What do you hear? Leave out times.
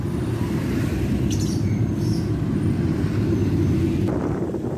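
Motorcycle and car engines running in slow street traffic, heard from a motorcycle among other motorcycles, as a steady low rumble.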